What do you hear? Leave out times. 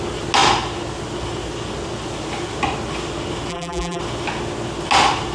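A utensil knocking against a pan as shredded pork floss is stirred dry over low heat.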